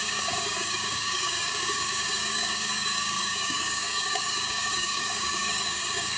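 Sink faucet left running: a steady, even hiss of water.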